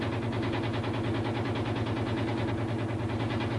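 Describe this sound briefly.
A steady low mechanical hum, unchanging throughout.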